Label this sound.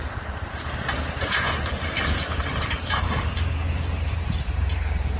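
engine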